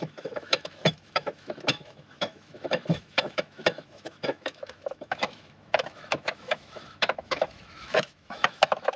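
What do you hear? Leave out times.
Socket ratchet clicking in short runs as it is swung back and forth to tighten the lower control arm bolts, with clinks of the spanner and socket against the metal.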